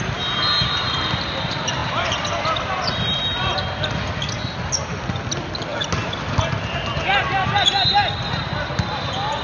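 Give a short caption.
Indoor volleyball in a large, echoing hall: sharp ball hits and bounces over a constant background of players' calls and onlookers' chatter.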